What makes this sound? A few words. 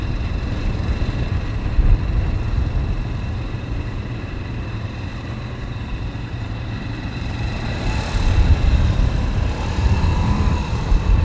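engine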